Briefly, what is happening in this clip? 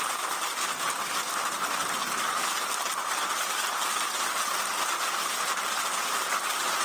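Heavy rain mixed with small hail beating down in a loud, even hiss.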